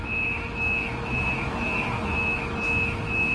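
Siemens LRV4 light-rail car's door warning beeper sounding a steady high beep about twice a second while the car stands at a stop, over the car's steady electrical hum.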